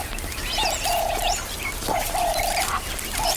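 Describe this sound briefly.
West African giraffe browsing a thorny tree, with scattered crackles and snaps of twigs and leaves as it strips them.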